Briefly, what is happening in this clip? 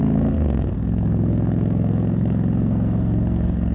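Triumph Scrambler 1200 XC's 1200 cc parallel-twin engine running under way.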